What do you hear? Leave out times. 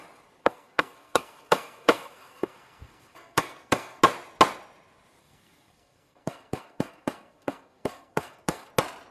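A hammer driving big-headed nails through wire into a wooden coop frame.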